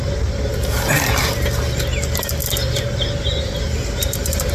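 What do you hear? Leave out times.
Baitcasting reel being cranked while fighting a hooked fish, with groups of short sharp clicks over a steady low rumble.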